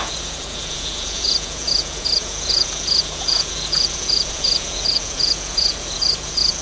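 Night insects: a steady high-pitched hum, joined about one and a half seconds in by a short high chirp repeating evenly about two and a half times a second.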